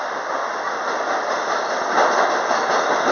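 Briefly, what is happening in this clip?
MBTA Red Line subway train approaching on elevated track, the rumble of its wheels on the rails growing steadily louder as it nears.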